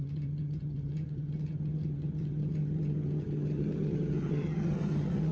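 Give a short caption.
Motorcycle engine running under way with wind noise.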